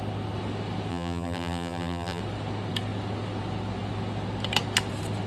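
Craft papers being handled on a cutting mat: a few light clicks and taps, one about halfway and several near the end, over a steady low hum.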